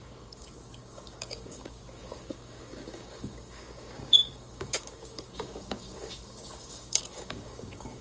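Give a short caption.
Crunchy breakfast cereal being chewed close to the microphone: scattered faint crunches and clicks.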